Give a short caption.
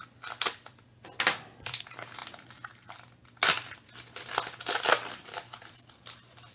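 Foil wrapper of a trading-card pack crinkling and tearing as it is opened by hand.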